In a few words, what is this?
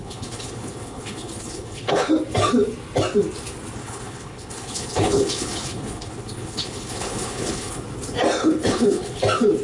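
cough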